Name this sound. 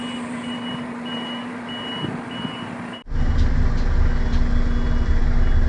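reversing alarm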